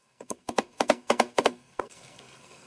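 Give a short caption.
Three bursts of rapid, sharp taps on wooden cart parts fitted to a steel axle rod, each tap with a short ringing note. Faint workshop background lies between the bursts.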